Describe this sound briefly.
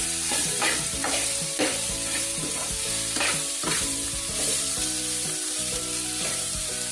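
Onions, whole coriander and fennel seeds, dried red chillies and ground spices frying in oil in a pan, sizzling, while a metal spoon stirs and scrapes through them with clinks against the pan.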